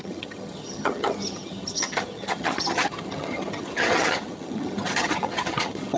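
Scattered short clicks and knocks, with a louder rustling burst about three and a half seconds in.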